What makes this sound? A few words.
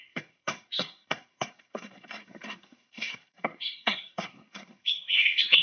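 machete chopping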